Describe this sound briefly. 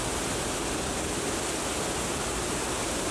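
Small waterfall spilling over a rock ledge into a shallow creek: a steady, even rush of falling water.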